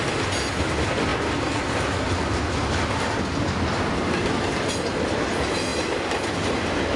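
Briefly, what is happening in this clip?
Double-stack intermodal container cars of a long freight train rolling past close by: a steady rumble and clatter of steel wheels on the rails.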